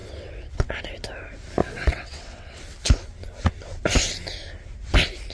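A person whispering unintelligibly, broken by several sharp knocks or clicks at irregular intervals, roughly one a second.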